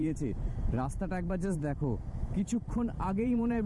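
A person talking over the steady road and wind noise of a Bajaj Dominar 400 motorcycle riding on a wet highway. A bus passes close alongside near the end.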